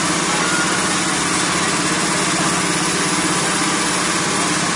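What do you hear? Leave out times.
Double-stage vacuum transformer oil purifier running: its electric motors and vacuum pumps give a steady hum over a hiss.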